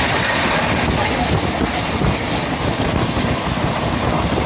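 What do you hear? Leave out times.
Express passenger train running at speed, heard on board.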